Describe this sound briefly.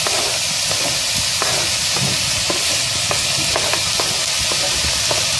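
Diced beef, onion and freshly added tomato sizzling in a hot wok-style pan.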